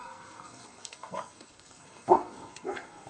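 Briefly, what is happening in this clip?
Farmyard poultry calling: short clucking calls scattered throughout.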